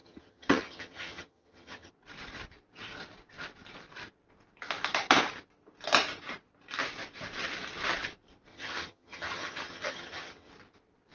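Metallic gift wrapping paper crinkling and tearing in irregular bursts as it is pulled off a small box.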